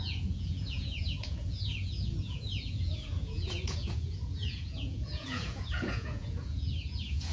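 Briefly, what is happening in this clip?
Chicks peeping.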